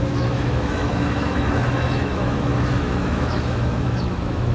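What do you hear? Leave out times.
Outdoor background ambience: a steady low rumble with faint, scattered high bird chirps.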